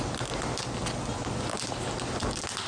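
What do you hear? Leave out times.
Origami paper being folded and creased by hand: irregular crinkling and rustling with frequent sharp crackles as the folds are pressed flat. A steady low hum runs underneath.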